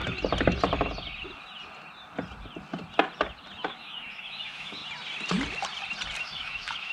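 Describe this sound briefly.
Fishing reel and rod handled from a kayak.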